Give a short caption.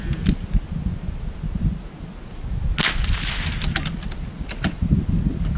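.22 LR bolt-action rifle shots.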